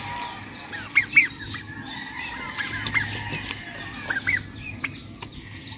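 Turkeys giving short, high calls, a quick pair about a second in and a few more around three and four and a half seconds, over a steady faint high hum.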